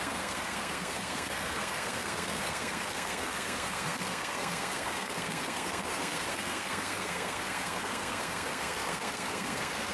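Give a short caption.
Creek water running steadily, an even hiss of flowing water with no break.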